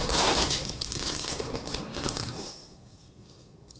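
Foil wrapper of a Marvel Annual trading card pack crinkling and tearing as it is pulled open by hand; the crinkling dies away near the three-second mark.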